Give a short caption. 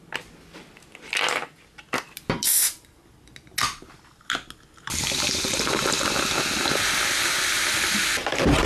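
Close-up kitchen and table handling sounds: a metal spoon clinking against a glass bowl of salad, ice cubes knocked from a plastic tray into a glass, and many short clicks and knocks.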